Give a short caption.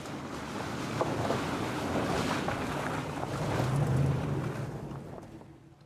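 Toyota Tundra V8 pickup driving through puddles and wet grass on a muddy trail, engine hum and tyre-and-water noise growing louder as it comes close.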